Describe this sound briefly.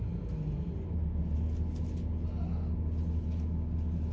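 Onboard sound of a British Rail Class 170 Turbostar diesel multiple unit: its underfloor MTU six-cylinder diesel engines running with a steady low drone, heard from inside the carriage.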